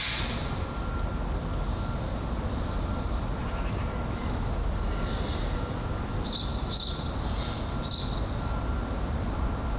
Carreira e Fonte Coberta, Portugal - morning birds